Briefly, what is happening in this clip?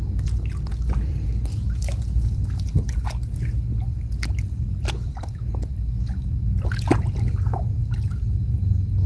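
Bluegill sucking and nipping at floating bread on the pond surface: small scattered pops, drips and slurps over a steady low rumble.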